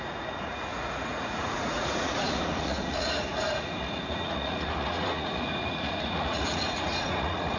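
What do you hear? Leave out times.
Alstom RegioCitadis tram approaching, passing close by and moving away.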